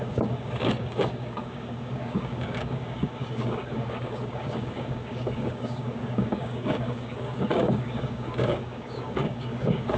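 Scissors snipping through a cardboard box and the cardboard being pulled and torn open, in scattered short cuts and rips over a steady low hum.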